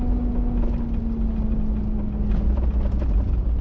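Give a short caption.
Bucher Duro truck's diesel engine droning inside the cab while driving a rough dirt track.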